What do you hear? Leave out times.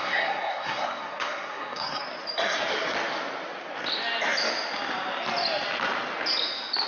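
Indoor basketball game in an echoing gym: the ball bouncing on the hardwood court, sneakers squeaking, and indistinct shouts from players and spectators.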